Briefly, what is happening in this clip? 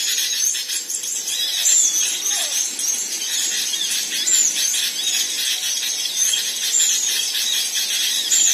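Small songbirds chirping over and over: many short, high, arching chirps, one after another, over a steady high hiss.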